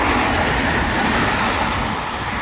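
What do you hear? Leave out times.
Cars passing one after another on a wet road, tyres hissing in repeated swells, with wind buffeting the microphone. Underneath, the three engines of a Dassault Falcon 7X business jet run at take-off power, a steady rumble with a faint thin whine.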